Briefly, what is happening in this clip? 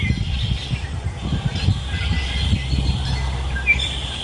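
Small birds chirping, with short high calls repeating throughout over a steady low hum.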